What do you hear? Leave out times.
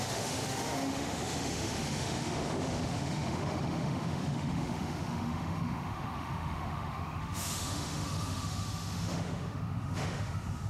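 Osaka Subway 70 series linear-motor train departing an underground station: a rising motor whine as it accelerates over the rumble of its cars, the rumble carrying on as it runs off into the tunnel.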